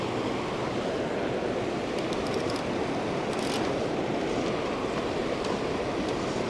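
Steady rush of a fast, rocky river running through riffles and over boulders, an even, unbroken water noise.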